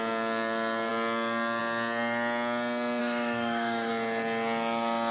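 Benchtop thickness planer running under load as a Douglas fir board feeds through it, a steady high-pitched whine. The pitch lifts slightly near the end.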